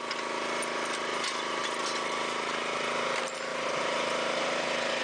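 Pulling rig's engine running steadily while PVC well casing is pulled up out of cement grout, with a few sharp cracks and snaps as the pipe breaks free and scrapes up the hole.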